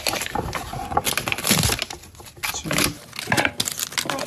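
Paper dollar bills crinkling as they are handled and counted, with rustling of the cardboard box: a run of short, irregular crackles.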